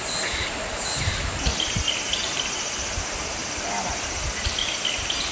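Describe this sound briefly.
Forest evening ambience: insects trilling steadily at a high pitch, with short bird chirps now and then.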